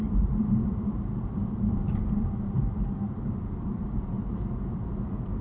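Steady low rumble of road and engine noise inside a car's cabin, driving at an even speed of about 50 km/h.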